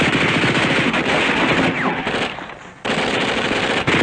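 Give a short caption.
Heavy, continuous gunfire, a dense rattle of automatic and rifle fire.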